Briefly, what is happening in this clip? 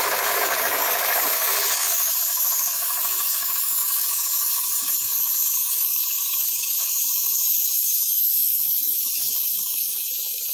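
HighTex ASM911 heavy-duty programmable pattern sewing machine running, stitching a pattern through thick polyester ratchet-strap webbing, with a steady hissy mechanical noise.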